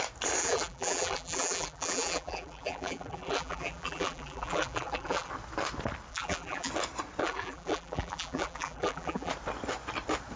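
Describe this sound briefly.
Close-miked chewing and lip smacking as kimchi and rice are eaten, with many sharp wet clicks.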